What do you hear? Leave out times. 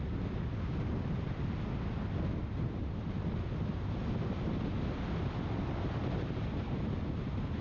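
Steady rush of wind over an exterior hood-mounted GoPro, mixed with tyre and road noise from a car cruising at freeway speed.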